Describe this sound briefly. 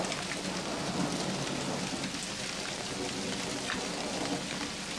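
A steady rushing, rain-like noise with a low rumble underneath.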